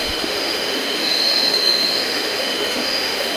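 A steady, high-pitched chorus of night insects, a continuous shrill drone, with a brief rustle near the start.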